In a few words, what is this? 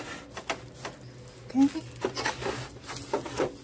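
picnic table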